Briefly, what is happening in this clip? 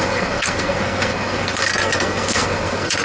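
A person chewing a burger close to the microphone.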